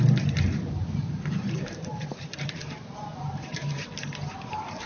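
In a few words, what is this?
batter mixing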